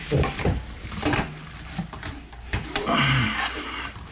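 Parts of a grill stand being handled and fitted together: a few sharp knocks and clicks in the first second and a half, then a short rustle about three seconds in.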